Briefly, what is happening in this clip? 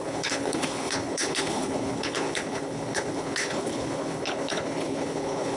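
Hand ratchet wrench clicking and loose steel bolts clinking as the camshaft girdle plate bolts on a Honda R18 aluminium cylinder head are backed out.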